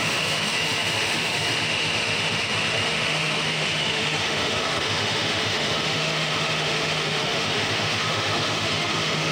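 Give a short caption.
Homemade band sawmill running steadily with a constant machine hum.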